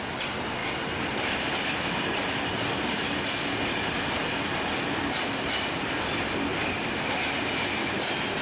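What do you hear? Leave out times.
Long freight train of covered bogie hopper wagons rolling past at a steady speed, its wheels clicking over rail joints in a continuous rumble.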